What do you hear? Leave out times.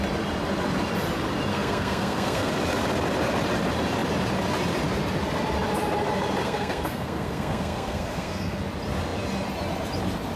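Freight train cars (tank cars, covered hoppers and autoracks) rolling past close by: a steady rumble of wheels on rail, with sharp clacks as the wheels cross the rail joints.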